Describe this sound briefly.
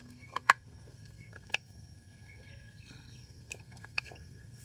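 Sitting hen clucking in short bursts as a hand reaches under her and takes her eggs, with sharp clicks scattered through.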